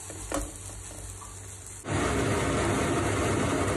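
Besan chilla batter being spread with a metal ladle on a hot oiled nonstick skillet: quiet at first, with one light scrape of the ladle about half a second in. About halfway through, a steady loud hiss with a low rumble starts abruptly and holds to the end.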